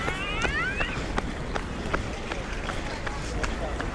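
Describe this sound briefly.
Outdoor street ambience: indistinct chatter from a crowd of onlookers and a steady patter of steps on asphalt, with a low wind rumble on the microphone.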